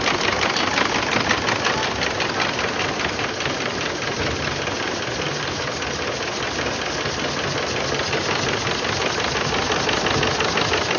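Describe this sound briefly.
Sir William Prescott triple-expansion steam engine's machinery running as it is started.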